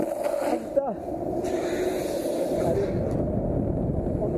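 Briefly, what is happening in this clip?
Skateboard wheels rolling fast down asphalt, a steady loud rumble with a constant drone.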